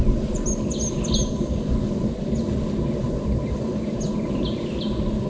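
Birds chirping, scattered short high calls, over a constant low rumble of outdoor background noise, with a faint steady thin tone running underneath.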